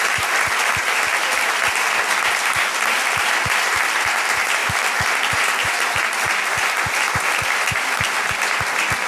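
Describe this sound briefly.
Long, steady applause from a hall full of people, with individual claps standing out.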